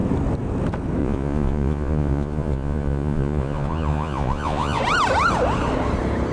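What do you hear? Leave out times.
Yamaha MT-125 single-cylinder motorcycle engine running at road speed with wind noise.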